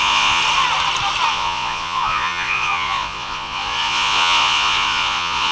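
Busy beach crowd: a steady babble of many distant voices, with scattered shouts and calls from bathers and children rising and falling above it.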